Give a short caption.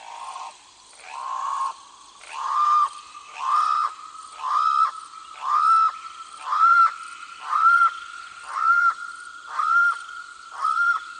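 Channel-billed cuckoo calling.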